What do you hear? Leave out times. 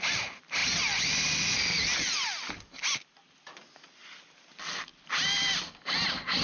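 Power drill running a 1/4-inch bit through the sheet-metal hood of a truck, opening up 1/8-inch pilot holes.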